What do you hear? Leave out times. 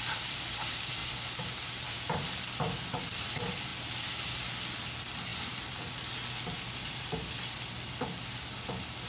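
Diced red onion sizzling in hot olive oil in a nonstick frying pan.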